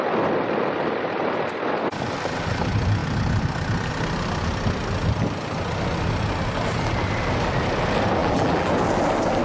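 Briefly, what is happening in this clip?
Fire truck engines in several cut-together shots.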